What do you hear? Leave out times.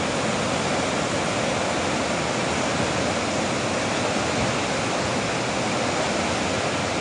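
Muddy floodwater rushing steadily down a concrete-lined wadi channel, a wadi in spate after thunderstorm rain.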